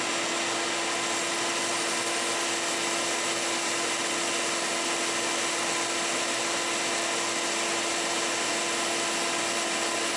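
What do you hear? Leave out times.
A 1x30 belt sander runs steadily with a constant hum, while a steel pizza cutter wheel is held against the moving belt to grind its bevel.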